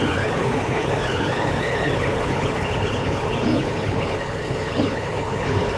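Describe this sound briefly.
Creality CR-10 3D printer printing: its stepper motors whine in quickly shifting pitches as the head and bed move, over a steady whir.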